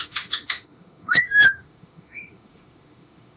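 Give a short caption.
African grey parrot vocalising in short separate calls.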